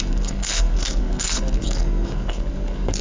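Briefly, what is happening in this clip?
Close-miked eating sounds: instant fried noodles slurped in and chewed, with wet mouth clicks and a few longer hissy slurps.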